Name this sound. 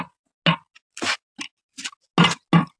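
ratchet wrench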